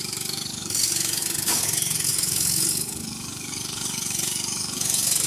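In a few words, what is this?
lawn mower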